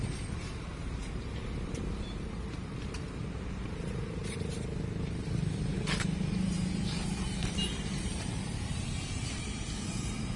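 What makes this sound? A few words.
motor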